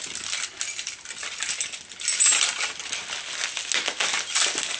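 Clear plastic wrapping crinkling and rustling as it is pulled open by hand, with many irregular sharp crackles that are busiest in the second half.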